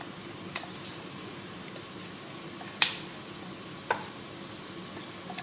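A few light clicks of a spatula against an enamel bowl as cake batter is scraped out into a baking tin. They are quiet and spaced apart, the sharpest a little over two and a half seconds in, another about a second later.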